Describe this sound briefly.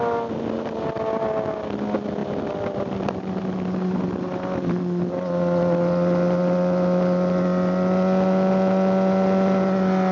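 A 2007 (K7) Suzuki GSX motorcycle's four-cylinder engine running at a steady mid-range pitch while the bike is ridden through bends, with brief throttle lifts.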